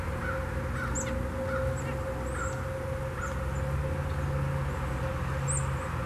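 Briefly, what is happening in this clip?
Wild birds calling.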